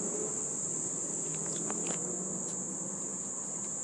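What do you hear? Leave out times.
Steady high-pitched insect chorus that goes on unbroken without a pause.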